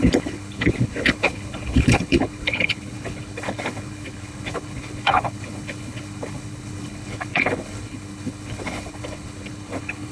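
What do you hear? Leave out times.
Workbench handling noise: scattered clicks and knocks as a small circuit board is clamped, turned and released in a PCB holder and tools are picked up and set down.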